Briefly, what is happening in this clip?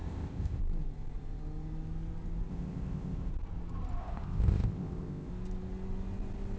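A BMW race car's engine, heard from inside the cabin, pulling hard under load with steady road and wind noise. The engine note climbs slowly through each gear and drops at the gear changes several times.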